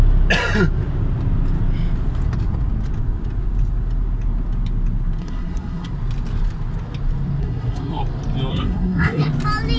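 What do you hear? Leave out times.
Car engine and tyre noise heard from inside the cabin while driving at speed, the engine note shifting up and down with the revs.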